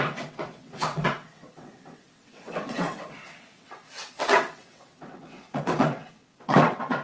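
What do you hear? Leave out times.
Debris being dropped and pushed into a plastic trash can.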